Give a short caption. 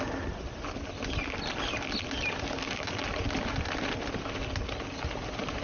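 Mountain bike riding over a dry dirt trail: tyres rumbling and crunching on dirt and loose stones, with frequent sharp clicks and rattles as the bike goes over bumps.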